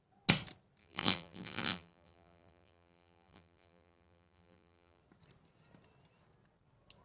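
Spring-loaded desoldering pump firing with a loud snap about half a second in, followed by a second burst of clacks over the next second as the tool is worked. A few faint clicks of the tools and the freed relay being handled follow.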